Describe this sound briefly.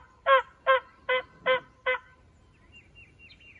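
Turkey yelping.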